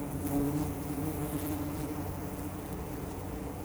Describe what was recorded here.
Wild bees are digging holes in the ground of the forest.